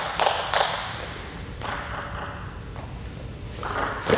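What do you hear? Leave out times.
Table tennis ball clicking off paddles and table in a rally.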